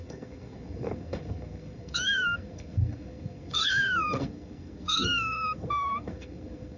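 Very young tabby kitten mewing four times: thin, high-pitched cries each under a second, the last one short. A soft low thump comes between the first and second mews.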